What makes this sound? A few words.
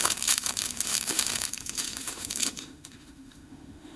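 plastic bag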